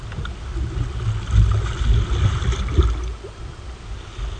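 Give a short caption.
Sea kayak being paddled: paddle blades dipping and splashing and water washing along the hull, with wind buffeting the microphone in gusts.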